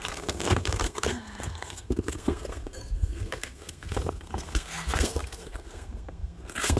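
A cardboard shipping box being opened by hand: packing tape pulled and torn from the seam and the cardboard flaps handled, giving irregular scrapes, clicks and knocks.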